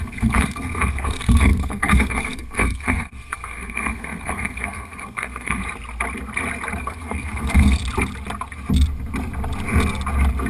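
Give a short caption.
Water rushing and slapping against a small Optimist sailing dinghy's hull as it sails, with wind buffeting the microphone; the loudness rises and falls unevenly, heaviest in a low rumble.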